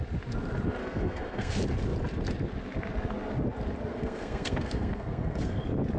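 Wind rushing over the microphone of a moving bike, a steady low rumble with scattered clicks and rattles.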